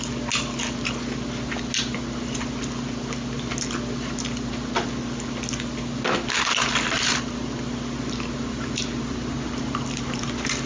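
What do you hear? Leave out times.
Close-up chewing of crispy fried chicken wings.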